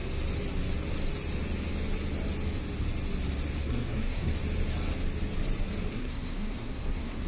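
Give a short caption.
Bus engine running and road noise, heard from inside the bus cabin while it drives.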